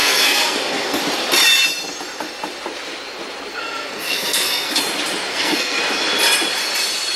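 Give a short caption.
Coal hopper cars rolling past on jointed track, their steel wheels squealing on the curve with a high-pitched squeal that comes and goes over the rumble and clatter of the trucks.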